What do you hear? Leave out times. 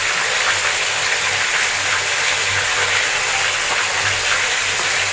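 Mustard-greens paste sizzling steadily in hot oil with fried onions in a kadai, with a steel spatula stirring it.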